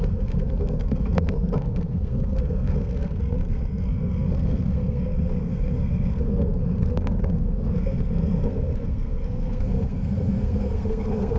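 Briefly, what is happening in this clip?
Steady loud wind buffeting on the microphone over the rumble of a cyclocross bike being ridden across rough ground, with occasional light knocks and rattles.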